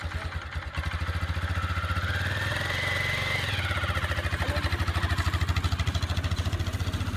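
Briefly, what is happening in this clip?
Small single-cylinder motorcycle engine: a few light clicks at the controls.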